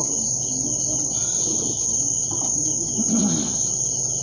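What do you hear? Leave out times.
Steady, high-pitched chirring of night crickets, with faint murmured voices underneath.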